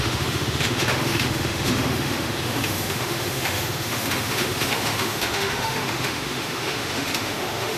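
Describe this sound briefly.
Steady hiss and scattered crackles of fat and baste sizzling on a whole pig spit-roasting over charcoal as it is brushed.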